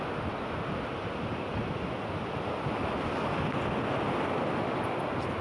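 Steady rushing noise of wind buffeting the phone's microphone outdoors, with no engine running and no voices.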